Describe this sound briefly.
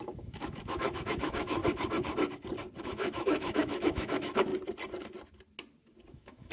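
Hand pruning saw cutting through a split bamboo strip on a wooden bench, in fast back-and-forth strokes.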